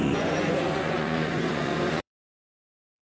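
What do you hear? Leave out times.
Small engine of a hand-held rescue power tool running steadily.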